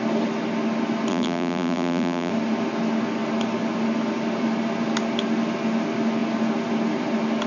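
Button clicks, seven in all, most of them in quick pairs, coming every couple of seconds as a pointer steps through a TV channel menu. Under them runs a steady low electrical hum.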